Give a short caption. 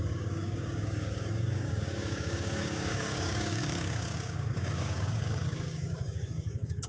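Motor vehicle engine and road noise heard from inside a small open-sided passenger cab while riding, a steady low drone.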